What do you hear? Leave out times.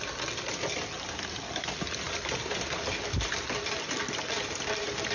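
Hail and rain coming down: a dense, rapid clatter of small ticks as hailstones and drops hit the ground and paving.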